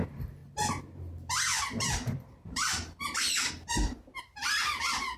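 A dog chewing a squeaky toy: a quick run of about ten short squeaks, roughly two a second.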